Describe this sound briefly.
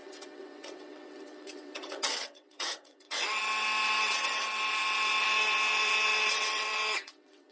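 Air impact wrench on the truck's rear wheel lug nuts.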